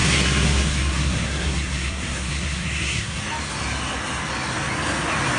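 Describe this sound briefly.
Hot air rework gun blowing: a steady rush of air over a low hum.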